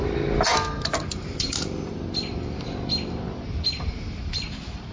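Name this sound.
pliers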